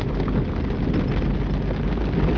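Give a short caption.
Rain falling steadily on the roof of a Jeep, heard from inside the cabin as a dense patter of drops over the low, steady hum of the engine. The top is full of little cracks and holes, so water drips through into the cab.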